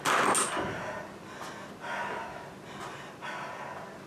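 A jump rope and feet striking the floor a couple of times about half a second in as a set of double-unders breaks off, then a few breaths.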